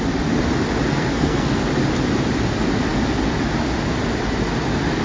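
Rushing white water of a river waterfall and rapids: a steady, dense wash of noise that does not let up.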